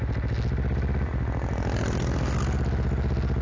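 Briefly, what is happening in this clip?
Kawasaki Ninja parallel-twin engine through a Yoshimura carbon slip-on muffler, heard right beside the muffler while riding.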